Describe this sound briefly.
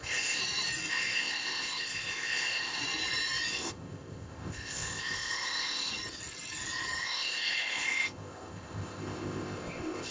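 A bench grinding wheel grinding a steel meat-cleaver blank to its final shape: a loud, harsh grinding screech with steady high whining tones.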